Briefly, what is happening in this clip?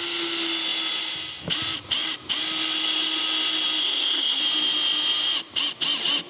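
Makita 18V cordless drill-driver driving screws through drywall into a wooden backing piece.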